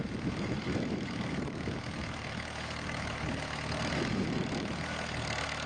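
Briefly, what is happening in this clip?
Massey Harris Pony tractor engine running steadily as it pulls a plough through the soil, its note wavering slightly under the load.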